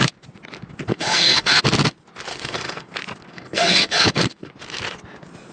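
Cordless impact driver driving screws through a roof vent flange, in several short runs of about a second each with pauses between them.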